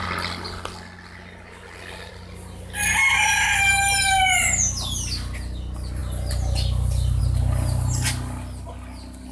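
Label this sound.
rooster, airplane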